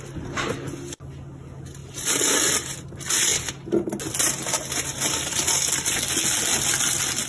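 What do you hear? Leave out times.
Clear plastic wrap being pulled and torn off an acrylic display case and bunched up in the hands.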